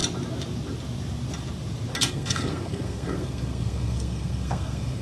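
Sharp metallic clicks and taps from sway bar end link hardware being handled and fitted: a handful of clicks, the loudest at the start and about two seconds in, over a low steady hum.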